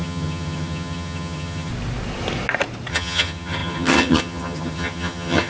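The hinged wooden door of a model railway control panel being swung closed: a few sharp knocks and clicks, the loudest about four seconds in, after a low steady hum in the first half.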